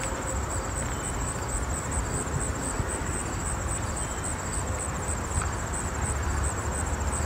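Insects chirping in a steady, high-pitched pulsing chorus, with a faint low rumble underneath.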